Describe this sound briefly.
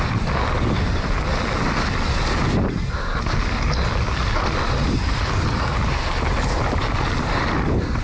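Wind rushing over the camera microphone and mountain-bike tyres rolling over dirt and dry leaves at speed, a steady loud rush with a few knocks from the bike hitting bumps.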